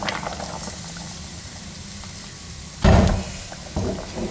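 Clay curry pot being swirled by its handle on a stovetop, with faint sounds of the hot curry inside; about three seconds in the pot knocks sharply against the cooktop, followed by two softer knocks near the end.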